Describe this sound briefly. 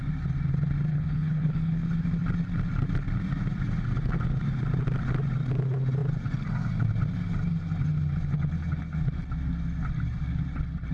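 Motorcycle engine running while riding, heard close from the handlebars, its pitch rising and falling as the throttle changes.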